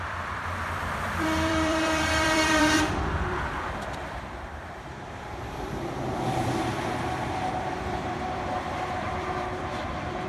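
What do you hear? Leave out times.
Highway traffic passing, with the steady noise of tyres and engines on the road.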